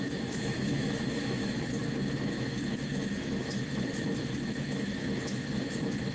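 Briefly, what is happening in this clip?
Fire roaring steadily with scattered crackles.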